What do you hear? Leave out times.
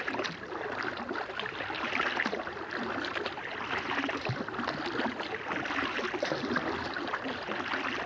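Water splashing and dripping around a plastic kayak being paddled on calm water, a steady crackle of small splashes, with three dull knocks along the way.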